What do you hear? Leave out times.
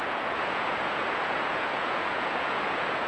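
Steady hiss of a trail camera's microphone.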